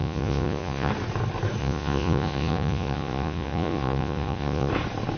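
Steady low rumble of shopping carts rolling on a concrete warehouse floor, with the general noise of a large store.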